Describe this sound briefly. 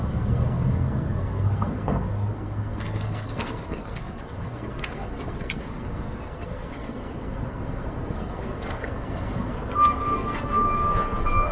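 City street traffic: cars driving past with a low rumble that swells and fades.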